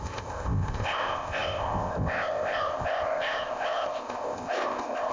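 Rabbit beagles baying on a running rabbit, short repeated bawls about three a second from about a second in. A low rumble sits under the first couple of seconds.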